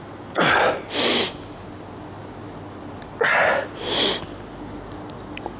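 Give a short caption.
A man's hard, rhythmic breathing while curling dumbbells: a sharp, forced breath with a slight grunt.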